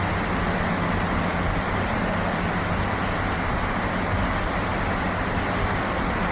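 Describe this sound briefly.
Steady rumble and hiss of machinery in an empty underground metro station.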